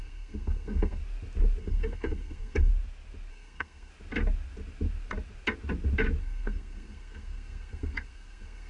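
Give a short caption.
Handling noise on an action camera.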